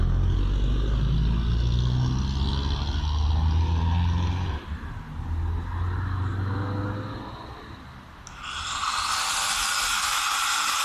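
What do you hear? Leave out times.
An angle grinder cuts into a metal lamp post.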